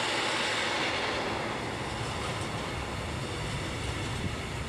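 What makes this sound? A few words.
freight train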